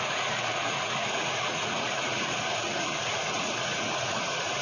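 Steady rain falling on corrugated metal roofs and leafy trees.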